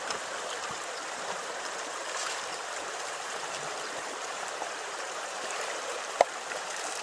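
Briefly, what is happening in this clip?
Shallow river running steadily over a rocky riffle, with a few sharp knocks scattered through.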